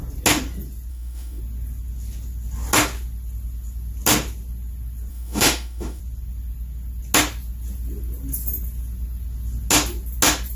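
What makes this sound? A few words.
punch tapping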